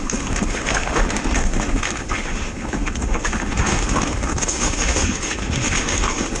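Electric mountain bike rolling fast down a loose rocky gravel track: tyres crunching over stones and the bike rattling, with frequent irregular sharp knocks as it hits rocks.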